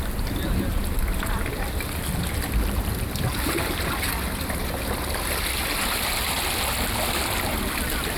tuman, Keelung - Waves
Ocean waves crashing sound, Sony PCM D50